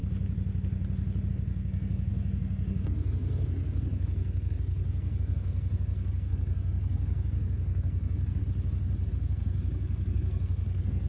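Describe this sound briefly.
ATV engine running steadily at constant low revs, an even deep hum.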